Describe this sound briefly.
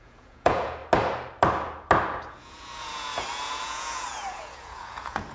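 A mallet knocking a teak bench arm down onto its glued tenons.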